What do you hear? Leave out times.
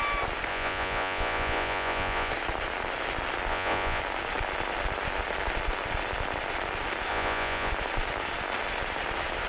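Steady hiss of an aircraft radio and intercom audio feed.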